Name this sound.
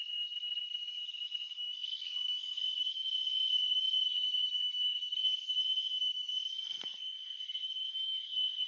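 steam whistle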